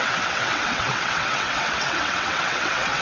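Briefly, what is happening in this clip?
Steady rush of flowing water from a small river, even and unbroken.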